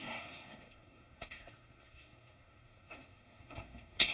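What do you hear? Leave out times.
A welded steel-tube window frame clanking and scraping against a steel-topped workbench as it is handled.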